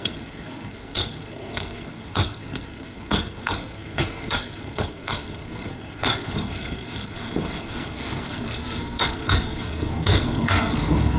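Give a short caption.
Wooden rolling pin rolling out a block of laminated croissant dough on a floured worktop.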